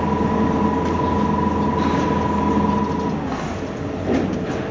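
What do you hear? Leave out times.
Steady mechanical drone with a low rumble and a high held whine.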